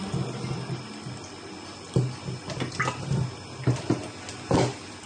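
Extra virgin olive oil poured from a bottle onto grated carrot in a pan: a thin trickle with several short drips and glugs.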